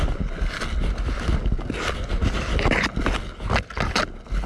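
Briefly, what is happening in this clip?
Footsteps of a person walking steadily, with clothing rubbing against the covered camera on each step, over a low rumble of wind and handling on the microphone.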